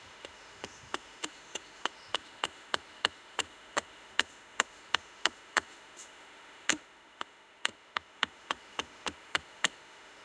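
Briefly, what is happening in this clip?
Hultafors Classic Trekking 500 g hatchet chopping into a wooden spoon blank resting on a log, roughing out and thinning the spoon's shape.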